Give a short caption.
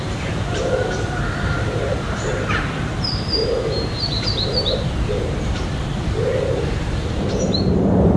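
Small birds chirping in short high calls while a pigeon coos in a run of evenly spaced low notes.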